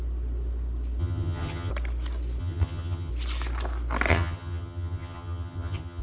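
Pages of a large paperback picture book being handled and turned, with soft paper rustles about two seconds in and a louder one around four seconds in, over a steady low hum.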